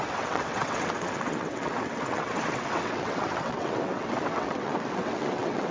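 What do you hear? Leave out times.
Steady rush of wind and road noise from a car driving along a mountain road, with wind buffeting the microphone.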